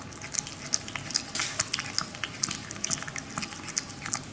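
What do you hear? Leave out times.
Maltese dog chewing a dried pig-ear slice.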